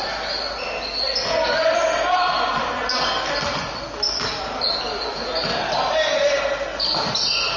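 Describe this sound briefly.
Basketball game in a gym: a ball bouncing on the hardwood floor and sharp short impacts, under shouting and chatter from players, coaches and spectators, echoing in the large hall.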